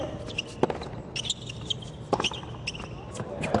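Hard-court tennis rally: sharp racket-on-ball strikes and ball bounces at irregular intervals, with squeaks of tennis shoes on the court. The crowd starts to swell near the end as the point is won.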